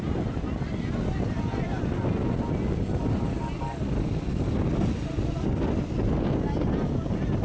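Wind buffeting the microphone over the running engines of small motorcycles and the indistinct voices of a marching crowd.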